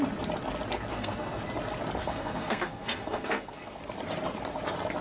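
Thick tomato sauce simmering in an aluminium wok while a wooden spatula stirs it, with a few sharp knocks of the spatula against the pan about three seconds in, over a steady hum.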